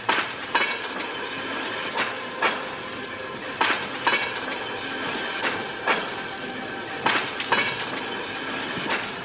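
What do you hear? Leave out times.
Rail wheels of a motorised railway handcar clacking over rail joints in a steady rhythm.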